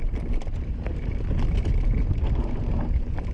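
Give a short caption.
Mountain bike riding over a rough trail: tyres on stones and the bike rattling, dense knocks and clicks over a steady low rumble.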